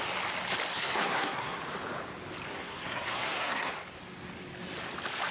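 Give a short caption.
Small waves washing onto a sandy beach.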